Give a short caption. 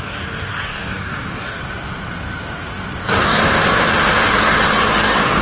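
Narrow-gauge articulated tram approaching on a single-track line.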